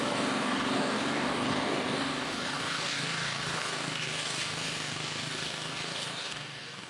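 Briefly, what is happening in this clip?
A field machine's engine running steadily.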